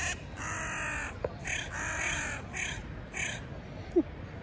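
Crows cawing in a rapid series of harsh calls, one of them drawn out, in a territorial squabble between a young crow with its mate and its parents; the calls stop about three and a half seconds in. A brief sharp falling squeak follows about half a second later.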